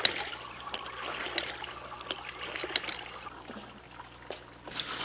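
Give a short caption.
Water poured from a bucket into a large metal stockpot, splashing and trickling in over several pours with short splashes between them.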